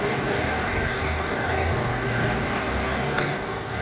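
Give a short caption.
Tuda metal lathe running with its spindle and chuck turning: a steady mechanical hum with several steady whining tones, and a few brief clicks.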